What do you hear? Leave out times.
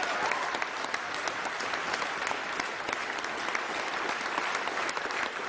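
Audience applauding.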